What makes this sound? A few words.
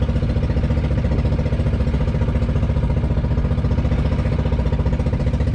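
boat engine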